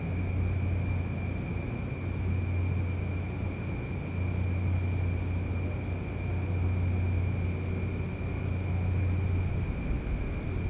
Soundscapes > Nature
250729 2927 PH Breezy night in a calm Filipino suburban area
Breezy night atmosphere in a calm Filipino suburban area. (take 2) I made this recording at about 1:40AM, from the terrace of a house located at Santa Monica Heights, which is a costal residential area near Calapan city (oriental Mindoro, Philippines). One can hear the atmosphere of this place during a warm breezy night, with light wind in the leaves and plants, crickets and insects chirping, and in the distance, some human voices, machineries, cows mowing, dog barking, and more. Recorded in July 2025 with an Olympus LS-P4 and a Rode Stereo videomic X (SVMX). Fade in/out applied in Audacity.
ambience, atmosphere, barking, breeze, Calapan-city, calm, chirp, chirping, chirrup, cow, cows, crickets, distant, dog, dogs, field-recording, insects, mowing, night, Philippines, soundscape, suburban, voices